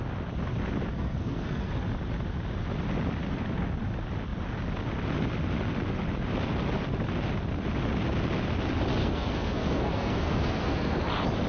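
Steady low rumble of a car driving, road and engine noise, with wind buffeting the microphone.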